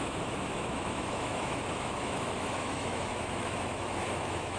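Ocean surf breaking on a sandy beach: a loud, steady roar with a heavy low rumble.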